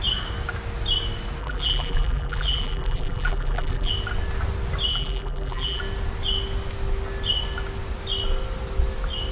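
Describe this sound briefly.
Birdsong.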